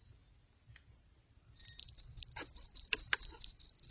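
A night insect chirping in a fast, evenly pulsed high series, about five pulses a second, that starts again a little under two seconds in, over a steady high insect whine. Two sharp clicks come about three seconds in.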